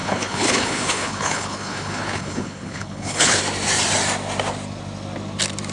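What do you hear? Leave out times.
A steady low motor hum, like an engine running, with scattered sharp clicks, knocks and scrapes over it.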